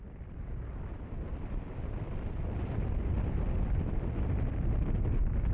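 Strong wind buffeting the microphone high on a tower, a low rumbling rush that builds steadily louder.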